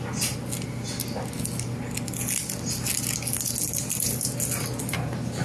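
Light clicks and scrapes of a 1:18 diecast model car and its plastic display base being handled and turned, over a low steady hum.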